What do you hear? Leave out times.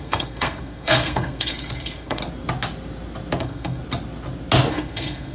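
Irregular small clicks and a few louder snaps as the black retaining tabs along the edge of an LCD monitor panel's metal frame are pried up one by one with a butter knife.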